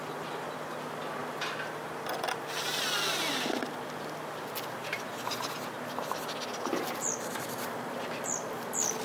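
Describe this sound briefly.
Cordless drill running in about four short bursts against the wooden hive boxes, with sharp knocks between them. A bird sings series of short falling chirps in between, over a faint steady hum.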